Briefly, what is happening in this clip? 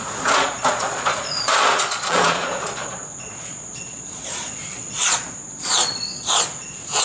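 Masking tape being pulled off the roll and pressed along a wooden frame.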